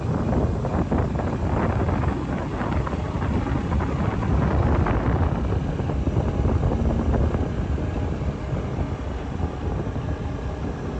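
Wind rushing over the microphone and rumbling road noise from a vehicle moving along the road, rougher and louder in the first half.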